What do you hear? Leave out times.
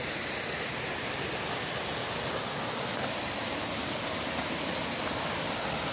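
Small waterfall and rocky mountain stream.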